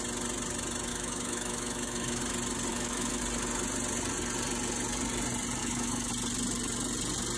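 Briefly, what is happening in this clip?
Century C 35mm film projector running: a steady mechanical hum and whir from its motor and mechanism, growing louder as the sound comes closer.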